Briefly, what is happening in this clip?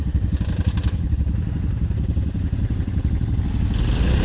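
ATV engines running.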